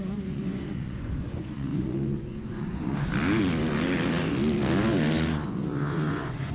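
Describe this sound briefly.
Motocross bike engines revving on the track, their pitch swinging quickly up and down with the throttle in several waves as bikes come through.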